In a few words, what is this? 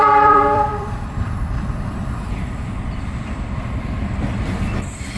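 train horn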